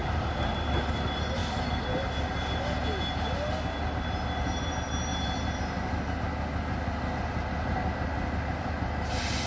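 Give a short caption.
DR1A diesel multiple unit rolling slowly into the station.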